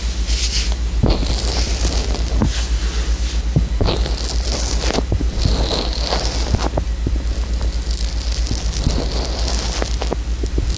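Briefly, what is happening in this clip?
Fingertips rubbing and pressing the silicone ear of a binaural microphone: close, scratchy rubbing noise with a few sharp taps scattered through it, over a steady low hum.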